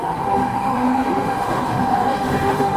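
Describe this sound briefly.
Kyoto Municipal Subway Tozai Line 50 series train heard from inside the car, its electric motor whine rising in pitch as it gathers speed.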